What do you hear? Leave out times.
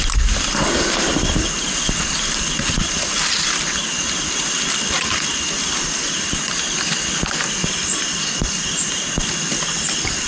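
Night insects chirring steadily in several high tones.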